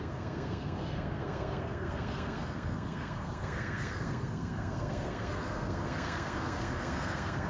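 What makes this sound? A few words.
gas torch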